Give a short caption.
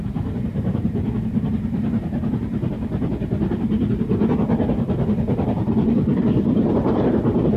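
Steam locomotive hauling a train.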